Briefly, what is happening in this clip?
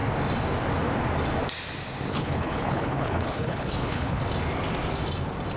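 Steady rumble of highway traffic on the bridge overhead.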